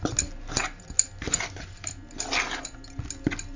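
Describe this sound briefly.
A steel spoon scraping and clinking against a steel bowl in repeated strokes while flour is mixed into a crumbly dough, with sharp clicks where the spoon strikes the metal.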